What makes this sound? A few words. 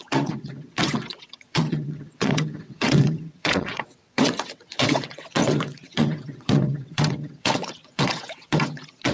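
thuds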